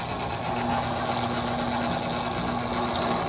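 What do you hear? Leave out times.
Lionel O-27 Santa Fe Warbonnet toy train running: a few sharp clicks.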